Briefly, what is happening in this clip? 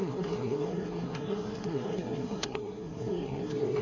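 Cabin noise of an Airbus A321 airliner taxiing.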